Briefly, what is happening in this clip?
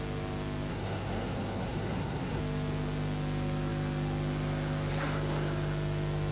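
Steady electrical hum over a background hiss.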